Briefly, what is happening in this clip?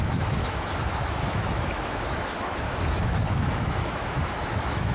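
Small birds chirping and twittering off and on, short high calls, over a low steady rumble of outdoor noise.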